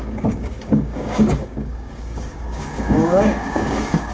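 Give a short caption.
Cardboard box being opened and handled by hand.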